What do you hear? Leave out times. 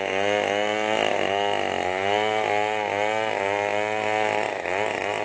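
STIHL 070 two-stroke chainsaw ripping a log lengthwise into planks.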